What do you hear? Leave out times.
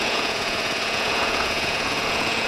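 Immersion blender with a whisk attachment running steadily as it whips heavy cream in a plastic bowl toward soft peaks.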